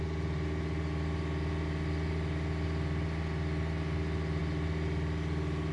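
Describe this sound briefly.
Motorboat engine running steadily at cruising speed, with a constant low drone and no change in revs, while the hull pushes through choppy water.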